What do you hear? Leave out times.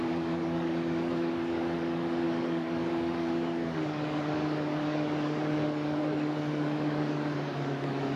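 Motorboat engine running at steady towing speed over the rush of wake water and wind. Its note shifts a couple of times.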